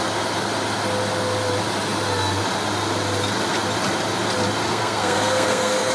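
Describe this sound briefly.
Heavy diesel earthmoving machinery running steadily, with a high whine that wavers slightly in pitch.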